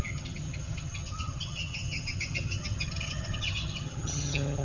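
Insect and bird chorus: a steady, high insect buzz with clusters of quick bird chirps, over a low rumble.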